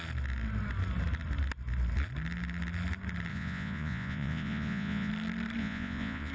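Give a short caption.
Yamaha Apex snowmobile's four-stroke four-cylinder engine running at trail speed under the rush of wind and track noise.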